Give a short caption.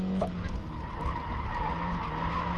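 A rally car's engine heard from inside the cabin.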